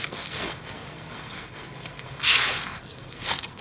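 Potting mix being handled and pressed into a small plastic pot around a rooted cutting: faint soft scuffs and clicks, with one brief louder rustle a little past halfway.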